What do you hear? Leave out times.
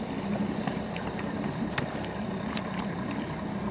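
Small outboard motor on an inflatable dinghy running steadily at low speed.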